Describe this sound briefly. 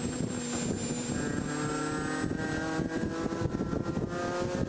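A 2006 Mini Cooper S JCW's supercharged four-cylinder engine at race pace, heard from inside the stripped cabin. It climbs in pitch as it pulls through third and fourth gear, and drops at gear changes and lifts several times.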